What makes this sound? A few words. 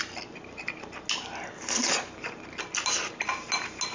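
cutlery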